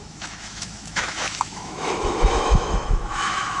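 A person breathing out a long breath of smoke: a soft hiss that builds about two seconds in, with a few low bumps against the microphone.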